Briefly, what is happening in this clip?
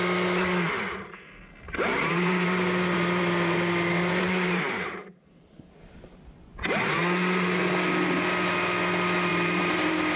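Stihl MSA 200 C battery chainsaw with a 12-inch bar and 43-gauge chain, carving wood in short runs.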